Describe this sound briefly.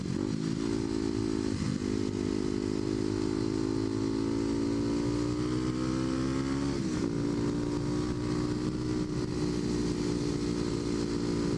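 Kawasaki KLX250SF's single-cylinder four-stroke engine running through a Muzzy aftermarket exhaust at a steady cruise.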